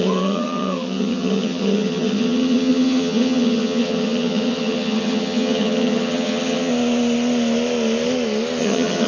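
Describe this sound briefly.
Modified diesel pickup trucks at full throttle pulling a weight-transfer sled, the engine note wavering up and down as the truck fights for traction.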